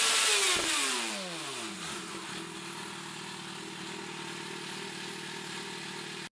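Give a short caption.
A 2004 Yamaha FZ6N's 600 cc inline-four idles through its reworked stock underseat muffler and modified catalytic converter. The throttle is blipped repeatedly, each rev rising and falling back to idle.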